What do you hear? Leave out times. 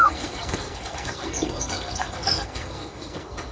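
A pigeon fancier's call to bring his pigeons in: quick, even shakes of a feed tin rattling.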